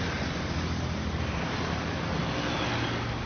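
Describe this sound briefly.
Steady road traffic of motor scooters and cars passing close by one after another, their engines and tyres running continuously with repeated swells as each goes past.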